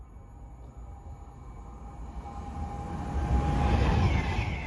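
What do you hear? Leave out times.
Avanti West Coast Class 390 Pendolino electric train approaching and running through the station at speed.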